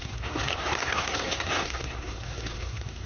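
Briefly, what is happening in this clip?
Dry fallen leaves rustling and crackling as they are shifted.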